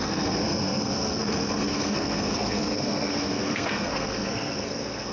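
JCB backhoe loader's diesel engine running steadily under a loud, steady high-pitched insect drone from the surrounding forest. A couple of sharp knocks come just before three and a half seconds in as the bucket works the loose rock, and then the sound fades out.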